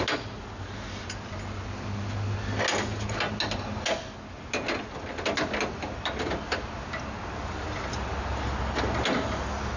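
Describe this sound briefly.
Wrenches clinking and tapping against metal air-line fittings and the deck-plate grating of a semi truck: scattered sharp metal clicks.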